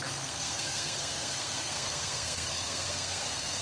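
Onions, tomatoes and green chillies frying in oil in a wok, a steady sizzle.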